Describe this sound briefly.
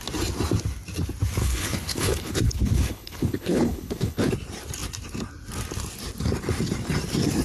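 A new pleated cabin pollen filter being slid and pushed into its housing by hand: irregular scraping and rubbing with a run of dull knocks.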